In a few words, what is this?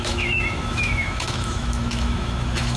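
bird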